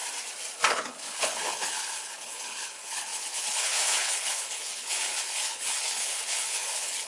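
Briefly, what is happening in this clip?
Thin disposable plastic gloves crinkling and rustling as hands press and shape rice balls.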